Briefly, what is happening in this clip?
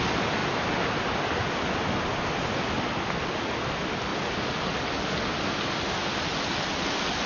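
Small waterfall spilling down a limestone bluff and splashing onto the rocks below.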